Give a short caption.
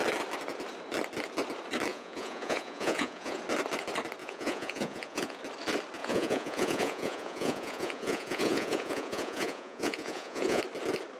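Fireworks display: a dense, rapid run of crackling and popping from bursting shells, with no let-up.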